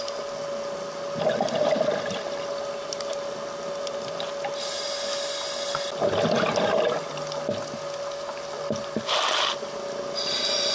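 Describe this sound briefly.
Scuba regulator breathing underwater: a hissing inhalation through the regulator.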